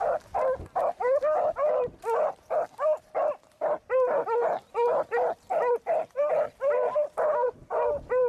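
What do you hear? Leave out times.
Beagles baying on a rabbit's scent line.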